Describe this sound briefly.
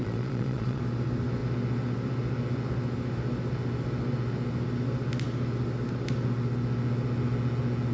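TIG welding a joint on steel pipe.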